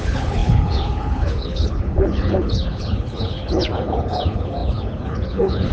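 A flock of sparrows chirping: many short, quick calls overlapping, over a low steady rumble.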